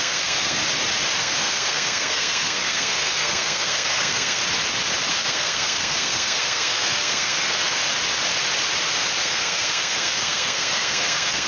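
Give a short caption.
Water cascading over a weir: a loud, steady, hissing rush with no breaks.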